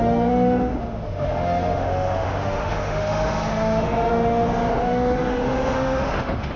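Supercharged BMW E93 M3's V8 accelerating hard, heard from the open-top cabin. The revs climb, dip briefly about half a second in at a gear change, then climb steadily for about five seconds before falling away near the end.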